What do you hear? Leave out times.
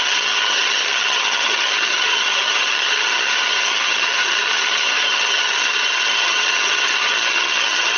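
Milling machine end mill cutting a copper bar: a steady, high-pitched machining whine over a constant grinding cutting noise, running evenly as the cutter feeds along the edge of the bar.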